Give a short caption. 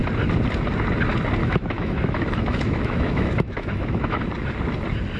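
Wind buffeting an action camera's microphone over the rumble of a mountain bike's tyres on a dry dirt trail, a steady loud rush during a fast downhill run.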